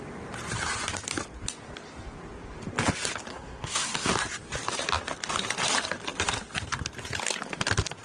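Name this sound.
snack bag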